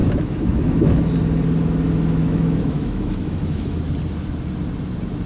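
Car driving on a wet winter road, heard from inside the cabin: a low engine hum and tyre noise. The hum drops away about halfway and the noise gradually quiets toward the end.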